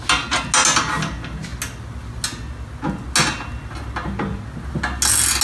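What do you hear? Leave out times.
An 11 mm ratcheting wrench turning a nut onto a rubber bumper on a steel bracket: short rasping ratchet strokes at irregular intervals, with sharp metal clicks between them.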